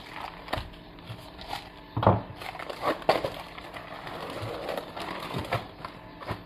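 Baking parchment being peeled off a baked sponge cake sheet: faint paper crinkling and rustling, with a few louder crackles about two and a half to three and a half seconds in.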